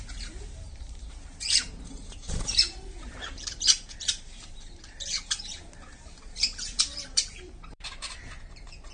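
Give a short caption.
Budgerigars chirping: short, sharp, high calls in quick runs.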